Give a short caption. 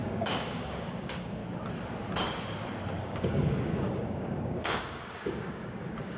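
Golf clubs striking balls at a driving range.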